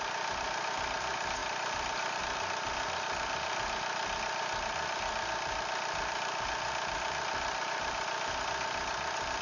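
Volkswagen New Beetle engine idling, heard close up in the open engine bay, with a steady whine over the engine noise while the A/C system is charged with R134a at the low-pressure port.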